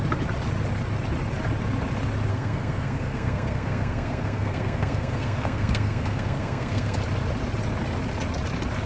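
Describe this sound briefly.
A diesel four-wheel-drive's engine running steadily at crawling speed, heard from inside the cab as it drives over loose stones, with scattered short knocks and rattles from the rocks and the body.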